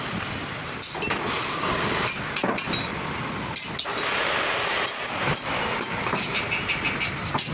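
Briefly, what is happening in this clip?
Arc welding crackling on the steel frame of a pickup truck's open cargo body.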